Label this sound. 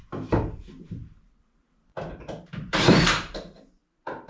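hammer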